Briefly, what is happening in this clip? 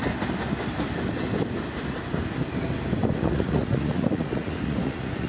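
BNSF intermodal freight train's trailer-carrying flatcars rolling past: a steady rumble with the rapid clickety-clack of steel wheels over the rail joints.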